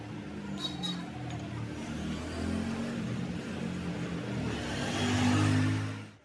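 A motor engine running with a steady low hum, growing louder, then stopping abruptly near the end. Two light metallic clinks about a second in.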